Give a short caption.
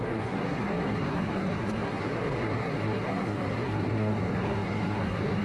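3000 class diesel railcar drawing into the platform and standing with its engine running, a steady low drone.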